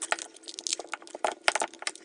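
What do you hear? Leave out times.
Hand-forming of a leather holster around a pistol: scattered clicks, taps and rubbing of a pear shader and a wood block worked against the leather, with tools and the pistol knocking on a granite slab.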